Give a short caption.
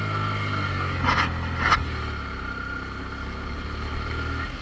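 Motorcycle engine running at low speed while fording a shallow stream.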